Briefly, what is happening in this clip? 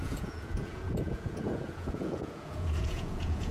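Cabin noise of a Jaguar I-PACE electric robotaxi driving in city traffic.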